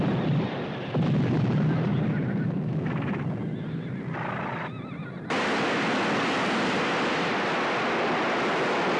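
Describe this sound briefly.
Loud, continuous blast noise from a string of explosions.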